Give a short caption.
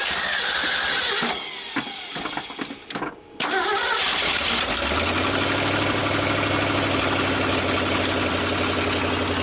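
Carbureted pickup truck engine, its carburetor freshly rebuilt, cranked and firing in irregular sputters with short gaps.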